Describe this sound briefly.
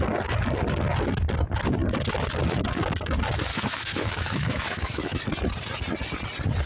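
Wind buffeting the microphone in the open bed of a moving pickup truck, over the truck's road and engine noise.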